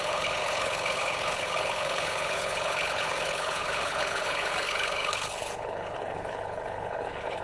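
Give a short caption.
Scheppach scroll saw running, its reciprocating blade cutting a gear wheel out of thin aluminium sheet.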